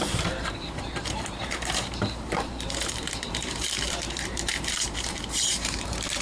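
Foil trading-card pack being torn open and crinkled by hand: a series of short crackling rustles, loudest near the end.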